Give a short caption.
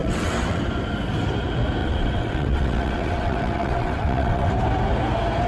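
Busan–Gimhae Light Rail train running at the platform, its steel wheels squealing in several drawn-out tones that slowly glide up and down over a steady rumble.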